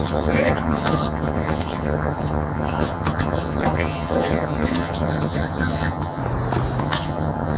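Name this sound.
tennis ball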